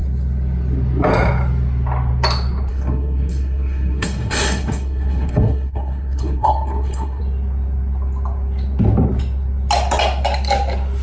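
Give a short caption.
Kitchen clatter on a granite countertop: glasses, a glass jar and a milk carton being handled and set down, giving scattered knocks and clinks.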